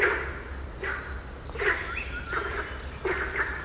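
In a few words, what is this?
bird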